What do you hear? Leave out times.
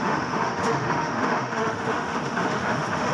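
Concrete pipe-spinning machine running: the steel pipe mould turns on its roller wheels with a steady, loud rumble and a faint motor hum, concrete mix churning inside.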